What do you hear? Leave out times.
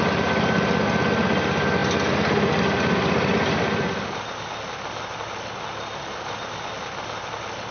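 Tilmor 520 tractor's engine running steadily, with a high whine above the engine note.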